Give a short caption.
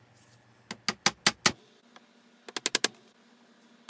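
A hammer tapping nails into a wooden board.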